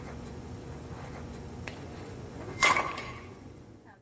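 A softball bat striking a tossed softball once, about three seconds in: a single sharp crack with a short ring.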